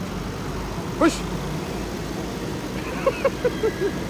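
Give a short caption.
Steady hum of road traffic and a running vehicle engine.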